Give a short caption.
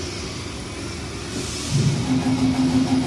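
Acctek 1325 CO2 laser cutting machine running while it cuts an acrylic sheet.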